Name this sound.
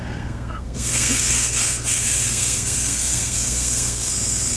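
hiss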